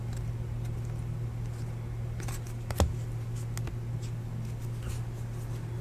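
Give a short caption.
Topps Chrome baseball cards being flipped through and set down by hand: a few faint clicks of card against card.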